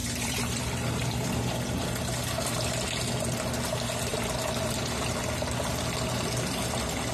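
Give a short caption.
Consul 13 kg washing machine's drain pump running with a steady hum while drained wash water pours from the drain hose into a tub of soapy water.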